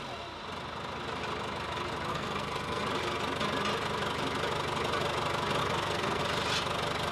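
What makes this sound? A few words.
backhoe engine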